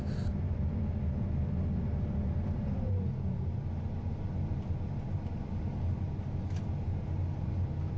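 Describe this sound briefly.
John Deere S780 combine (473 hp) heard from inside its cab while harvesting corn: a steady, loud low drone of the engine and threshing machinery.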